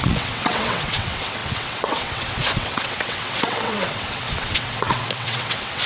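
Tennis ball struck by rackets and bouncing on a hard court during a baseline rally: sharp pops about every second and a half, with fainter ticks between them.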